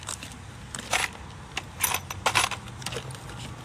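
Loose drill bits rattling and clicking inside a clear plastic food container as it is handled and its lid fitted, in a series of short clatters.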